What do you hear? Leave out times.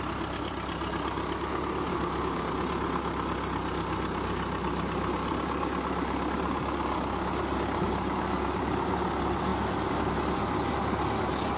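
Diesel tractor engines running steadily as tractors drive through deep mud one after another.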